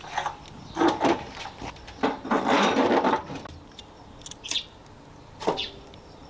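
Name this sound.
fire pit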